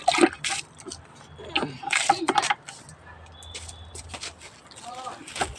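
Water sloshing and splashing in a plastic bucket, with scattered knocks and handling noises from the bucket; the noisiest splashes come about two seconds in.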